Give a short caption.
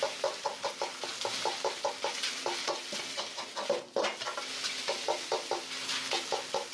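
Egg fried rice stir-fried in a wok over a gas burner.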